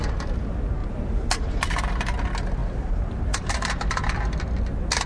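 City street ambience: a steady low rumble with scattered clusters of sharp clicks and taps.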